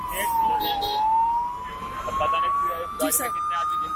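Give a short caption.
Fire engine siren wailing.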